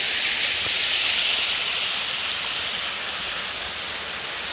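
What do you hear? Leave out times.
Creek water rushing and splashing down the stepped rock ledges of a small waterfall.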